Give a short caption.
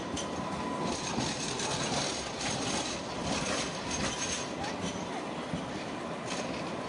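Sydney Light Rail trams rolling through a street junction on embedded track.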